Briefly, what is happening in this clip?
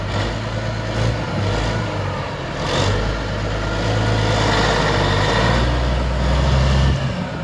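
Diesel engine of a Kenworth K100 cabover semi-tractor running under way.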